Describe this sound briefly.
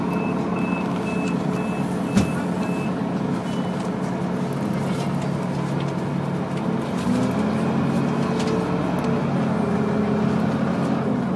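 Steady running hum inside a moving passenger vehicle.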